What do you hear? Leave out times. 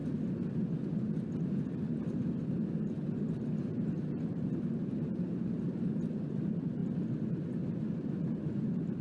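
Jet airliner cabin noise in flight: a steady, deep rush of engine and airflow sound that stays even throughout.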